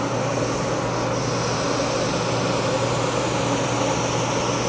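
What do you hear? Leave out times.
ShopSabre PRO 408 CNC router powered up and jogging its gantry: a steady machine hum and hiss with several held motor whines.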